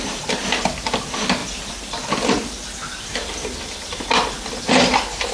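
Light plastic clicks and knocks as the rear double-sided printing unit of an Epson Stylus Photo PX720WD is unlatched and pulled off the back of the printer. The clicks are scattered and faint, the two loudest coming a little past halfway through.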